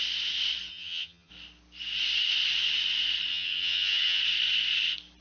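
Hissing draws on an e-cigarette: air rushing through the atomizer as the vaper inhales. One draw lasts about a second and a half; after a short break a longer one of about three seconds stops abruptly.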